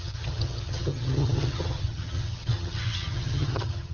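A woman crying close to a microphone, her breath blowing on it as a rough low rumble, with a brief higher sound near the end.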